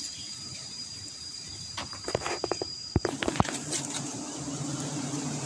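A steady, high insect trill over forest ambience stops abruptly a little more than halfway through. A few sharp knocks and rustles of handling come at that point, and a low steady hum follows.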